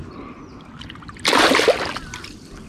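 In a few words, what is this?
water splash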